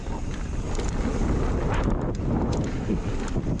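Wind buffeting a GoPro's microphone as a mountain bike rolls down a dirt trail, with tyre noise and many small clicks and rattles from the bike over the rough ground.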